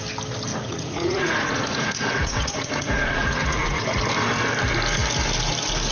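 Tap water pouring in a steady stream into a pot of soaking mung beans, splashing onto the water's surface; the stream grows louder about one and a half seconds in.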